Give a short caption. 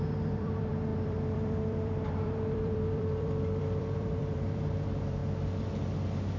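Amphibious excavator's diesel engine running steadily, a low hum with a steady whine held over it.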